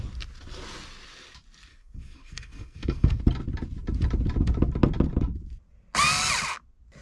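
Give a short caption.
Knocks, thumps and rubbing as gloved hands work a flexible sink waste hose onto a brass outlet.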